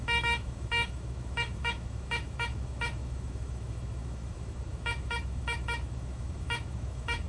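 Garrett Ace 300 metal detector beeping as a nickel is waved past its search coil in an air test, detected at about six and a half inches. About a dozen short beeps, mostly in quick pairs, with a pause of about two seconds in the middle.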